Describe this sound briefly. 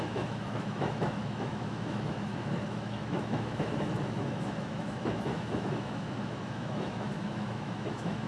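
A JR Central passenger train running, heard from inside the carriage: a steady rumble of wheels on rail, with an occasional sharp click or knock from the track.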